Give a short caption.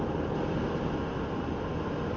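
Steady in-cabin road and engine noise of a car driving at a constant speed: a low, even rumble of tyres and engine with a faint hum, unchanging throughout.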